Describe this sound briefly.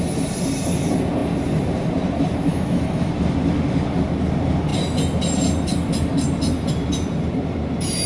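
CSX freight train of empty autoracks rolling steadily past.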